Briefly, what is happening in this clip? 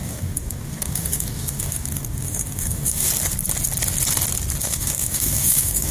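Dry grass of the nest rustling and crackling close to the microphone.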